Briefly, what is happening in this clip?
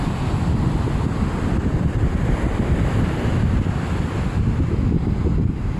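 Surf washing up on a sandy beach, with wind buffeting the microphone in gusts.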